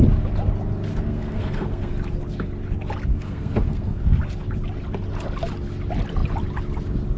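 A small boat's motor running steadily, with scattered light clicks and knocks over it.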